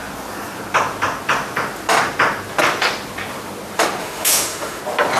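Chalk writing on a blackboard: a run of quick, irregular taps and short strokes, starting about half a second in.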